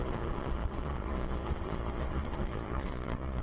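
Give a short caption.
Steady rush of wind over the microphone on a fast bicycle descent of a mountain road.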